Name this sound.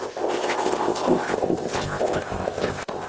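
snowshoe footsteps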